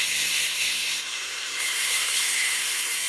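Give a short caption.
Electric angle grinder with an abrasive disc grinding a steel square-tube frame: a steady, high-pitched hiss and whine of the disc on metal.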